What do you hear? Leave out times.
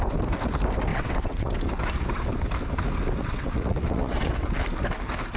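Wind rushing loudly over the microphone of a mountain bike rider's action camera during a fast descent of a dirt trail, mixed with tyre noise on dirt and frequent rattling clicks from the bike.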